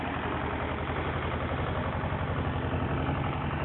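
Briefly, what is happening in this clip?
Small farm tractor's engine running steadily with a rapid, even chugging, towing a trailer loaded with logs.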